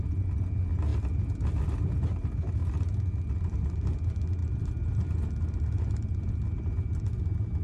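Cockpit noise of a Fokker 100 airliner rolling on the runway just after landing: a loud, steady low rumble with a thin, steady high whine over it.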